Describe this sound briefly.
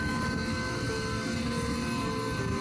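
Steady jet-aircraft whine on an airport apron.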